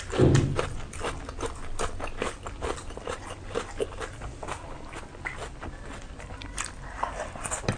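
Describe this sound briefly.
Close-up eating sounds of two people chewing and biting into spicy noodles and saucy chicken, with many small wet mouth clicks and smacks.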